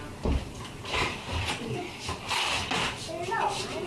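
Kitchen handling noises around a glass mason jar and cooktop: a dull thump about half a second in, then rustling and a sharp click near three seconds.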